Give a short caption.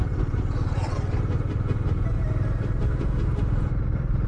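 Royal Enfield Meteor 350's single-cylinder engine running steadily as the motorcycle rides along.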